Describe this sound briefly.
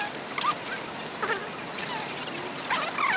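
Background sound of people talking, sped up fourfold into high, rapid chipmunk-like chatter, in clusters with pauses between, and a few sharp clicks.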